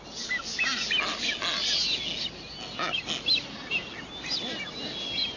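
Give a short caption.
Blue-footed boobies calling during a courtship display: a run of short, high whistles and chirps.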